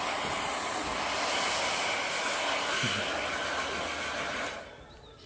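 Handheld electric hair dryer blowing, a steady loud hiss of air with a faint motor whine. It drops away about four and a half seconds in and comes back on just before the end.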